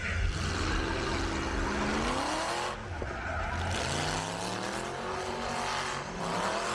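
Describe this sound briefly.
Drift car's engine revving with tyres squealing.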